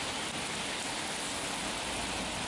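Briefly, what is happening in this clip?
Steady heavy rain, with rainwater spilling off a roof and splashing down a brick wall.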